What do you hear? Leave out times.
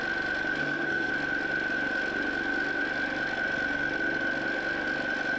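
Q'nique 19 longarm quilting machine running steadily while stitching free-motion quilting, with a constant high whine over its low mechanical hum.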